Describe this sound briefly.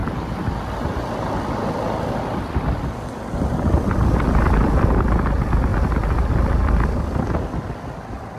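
Thermal Zone 3-ton central air conditioner condensing unit running.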